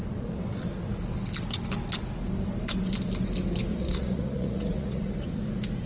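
Scattered light clicks and crackles of a plastic coffee cup, lid and stopper being handled, over a steady low hum in the car.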